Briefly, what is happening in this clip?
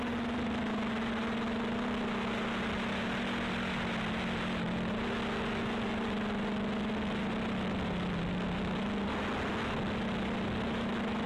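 Multirotor drone's motors and propellers, heard loud and close from a camera mounted on the craft.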